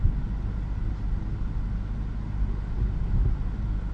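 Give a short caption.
Steady engine and road rumble of a moving car, heard from inside the vehicle.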